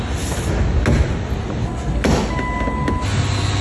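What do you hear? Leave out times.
Car door handle being pulled repeatedly.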